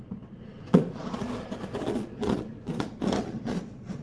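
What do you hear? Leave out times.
Blade of a Smith & Wesson Power Glide folding knife slicing through packing tape on a cardboard box, with cardboard scraping and rustling in bursts as the flaps are worked open.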